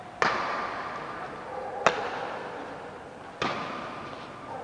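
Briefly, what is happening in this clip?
Badminton rackets striking a shuttlecock in a rally.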